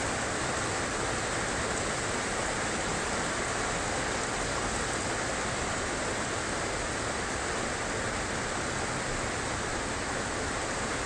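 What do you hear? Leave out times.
Steady rain falling, an even hiss.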